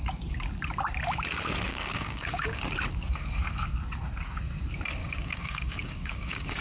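Seawater sloshing and splashing irregularly, with many small splashes and drips, heaviest about two seconds in and again near the end.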